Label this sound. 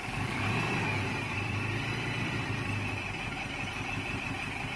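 truck engine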